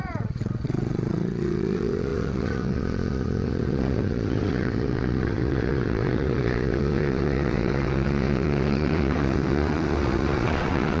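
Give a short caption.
Pit bike's small single-cylinder engine accelerating.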